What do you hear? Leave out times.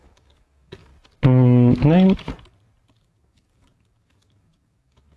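Computer keyboard typing: scattered, fairly faint key clicks.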